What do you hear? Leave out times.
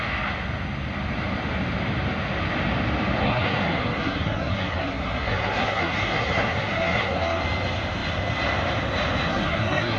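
Twin jet engines of a Boeing 767-300ER freighter on its takeoff run.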